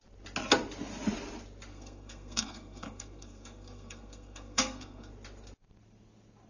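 Kitchen utensils knocking and clinking against a metal cake pan as cake batter is scraped in: three sharp knocks among many light ticks and some scraping, cutting off abruptly near the end.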